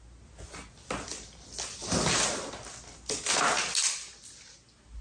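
Cardboard shipping box being opened by hand: its flaps pulled back and folded, giving several short scrapes and rustles of cardboard, the loudest ending in a sharp click about four seconds in.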